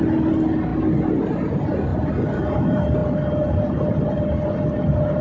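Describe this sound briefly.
Steady engine and tyre hum of a car driving, heard from inside the cabin.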